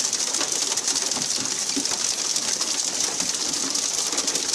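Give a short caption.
Steady hiss of water jets spraying from a pole-and-line tuna boat's sprinkler pipes and pattering onto the sea surface.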